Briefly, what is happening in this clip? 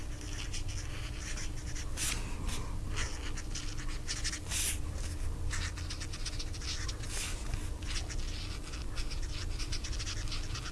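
Marker tip scratching in short, irregular strokes across card as stamped flowers are coloured in.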